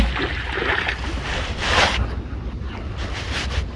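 Phone microphone handling noise: a sharp bump near the start, then cloth rubbing over the microphone with a brief rushing swell about two seconds in.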